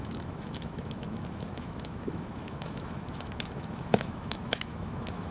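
Wood campfire crackling, with scattered pops and a few louder snaps about four seconds in.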